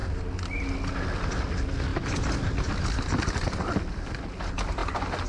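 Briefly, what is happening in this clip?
Downhill mountain bike ridden fast down a dirt trail: steady wind rush on the microphone, with tyres on dirt and the bike clattering and rattling over the bumps.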